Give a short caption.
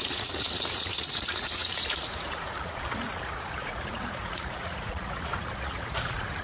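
A stream running over rocks, a steady rushing of water.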